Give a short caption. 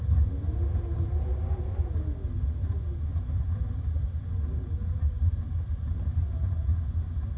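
Steady deep rumble of snowstorm wind.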